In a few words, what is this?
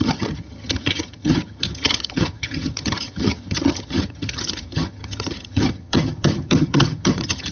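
slime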